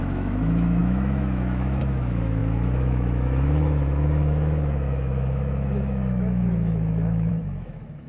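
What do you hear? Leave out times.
Engine of an off-road trophy vehicle revving up and down over and over as it churns through deep mud ruts.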